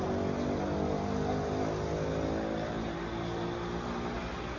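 Motor vehicle engine running steadily, its pitch easing slightly lower over the first two seconds and then holding.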